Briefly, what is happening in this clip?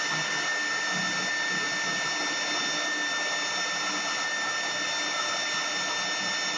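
CNC wood router spindle running at speed while its small bit carves a relief into a wooden column turning on the rotary axis. It makes a steady whine with several high tones over the hiss of cutting.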